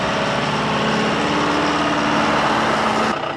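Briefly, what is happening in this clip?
John Deere 5115M tractor's four-cylinder turbo diesel engine running as the tractor drives, growing slightly louder.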